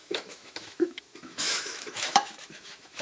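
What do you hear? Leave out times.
Paper envelope and papers being handled on a counter.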